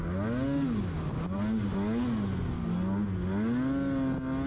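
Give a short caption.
Snowmobile engine revving up and down over and over under throttle.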